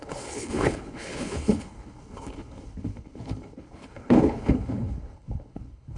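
Cardboard packaging being handled as the subwoofer's box is slid off: a scraping rustle with a couple of light knocks in the first two seconds. About four seconds in comes a single loud thump as the box is set down.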